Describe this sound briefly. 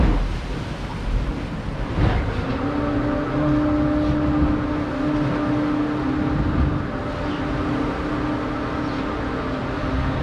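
Special operations boat's engines running under way with a steady hum, over a constant rush of wind and water and a few sharp knocks.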